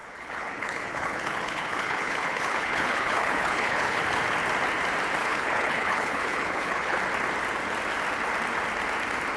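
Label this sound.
applause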